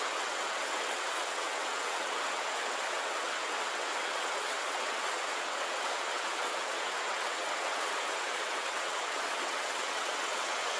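Shallow stream water running steadily over rocks, an even, unbroken noise.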